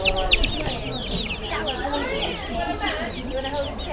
The Lambing Shed, Amners Farm, Burghfield, UK - One of the boys who works on the farm getting into the pen to begin handing out the chicks
One of the boys who works on the farm got into the pen and started handing out the chicks. This is a nice opportunity to hear how the public interact with baby farm animals and I love the tenderness and excitement of the parents and children who have come here to meet the animals.
Reading, UK, 6 May